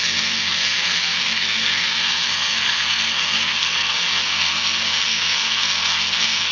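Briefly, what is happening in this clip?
3D-printed supercharger with a belt-driven planetary gearbox running steadily at high speed: an even hiss of rushing air with a faint low hum underneath.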